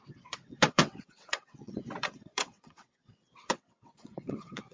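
Hands working aluminum adhesive tape: a series of sharp, short clicks and snaps, two loud ones close together about a second in, the rest spaced irregularly.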